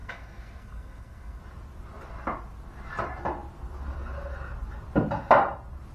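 A wooden board knocking and clunking as it is handled and pulled out: a few scattered knocks, the loudest pair about five seconds in.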